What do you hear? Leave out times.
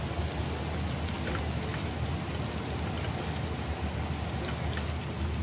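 Battered tempura deep-frying in a large commercial fryer of hot oil.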